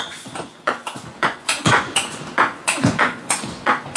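Table tennis rally: the ball clicking sharply off the bats and the table in quick alternation, several hits a second.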